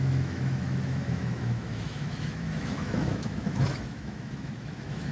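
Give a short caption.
Cabin noise of a Cessna 404 Titan landing: the drone of its twin piston engines runs steady.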